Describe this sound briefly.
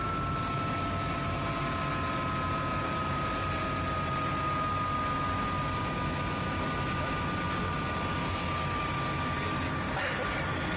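Helicopter turbine engine and rotor running steadily, heard from inside the cabin, with a turbine whine that slowly falls in pitch.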